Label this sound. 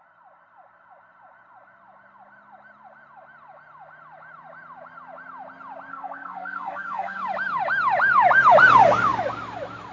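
siren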